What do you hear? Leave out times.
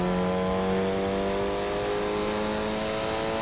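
Volkswagen Golf VII GTI's turbocharged 2.0-litre four-cylinder making a long full-throttle dyno pull.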